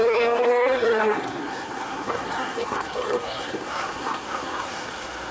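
Miniature dachshund puppies vocalising while they play-fight: a long, slowly rising whine that stops about a second in, followed by a few short whimpering whines.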